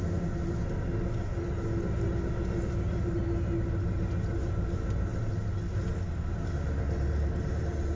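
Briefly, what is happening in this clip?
Heavy truck's diesel engine running at steady revs while driving, a low, even rumble.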